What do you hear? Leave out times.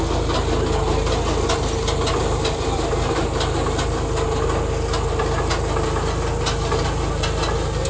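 Tractor engine running steadily under load while pulling a tractor-mounted groundnut digger, with a steady hum and a constant fine rattling from the digger as it lifts the plants and soil.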